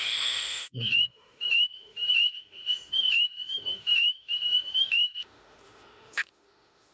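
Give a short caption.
Frogs calling.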